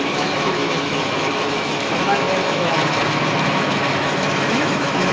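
Metal-turning lathe running steadily, giving an even mechanical hum and whir from its motor and gearing.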